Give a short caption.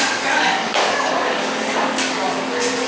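Glass siphon coffee brewer over its heater, hissing as vapour from the lower chamber holds the brewing coffee in the upper chamber.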